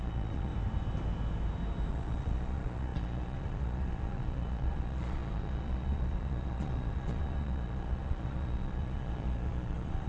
Kidricevo, Slovenia - factory complex ambiance
sitting by railway tracks as darkness fell, watching across the way as a tanker truck emptied its contents at an adjacent building.